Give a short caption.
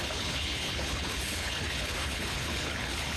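Freight train rolling past: a steady rumble of the cars on the rails.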